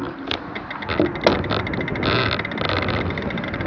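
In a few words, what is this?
knocks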